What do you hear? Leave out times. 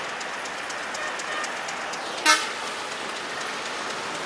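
Short vehicle horn toots over a steady hum of city traffic and rail noise.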